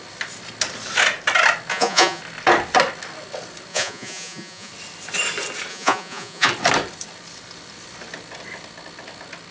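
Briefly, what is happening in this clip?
Irregular clicks, taps and knocks of hands handling the plastic and metal casing and parts of a partly dismantled VCR.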